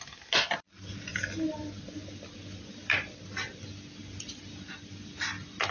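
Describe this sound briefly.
Small hard plastic toy furniture pieces being handled and set down on a hard surface: scattered light clicks and taps.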